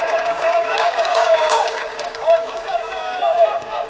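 Footballers' voices shouting and calling to one another on the pitch, with a few sharp knocks between about one and two seconds in.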